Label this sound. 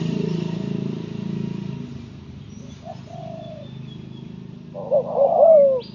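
dove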